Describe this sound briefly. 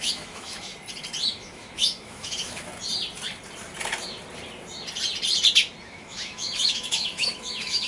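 House sparrows chirping in short, irregular bursts, with occasional wing flutters as birds fly in and out.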